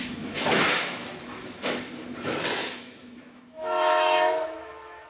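Loud knocks and scraping bursts from wooden pallets being handled in an empty trailer, over a steady low hum. About three and a half seconds in, a horn-like chord starts suddenly, holds for about a second and fades away.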